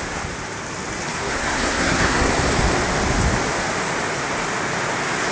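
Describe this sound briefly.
Ocean surf washing in and breaking on the shore, a steady rush that swells and eases.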